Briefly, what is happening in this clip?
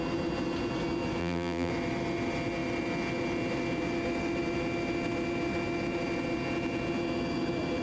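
Cabin noise inside a Mil Mi-8 helicopter in flight: the twin turboshaft engines and main rotor run with a loud, even drone under a steady high turbine whine.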